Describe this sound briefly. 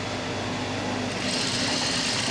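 Sewing machine running steadily as it stitches a seam through cotton fabric.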